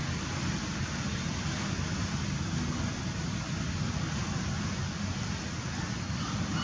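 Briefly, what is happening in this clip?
Steady outdoor noise: a constant low rumble with an even hiss above it and no distinct events.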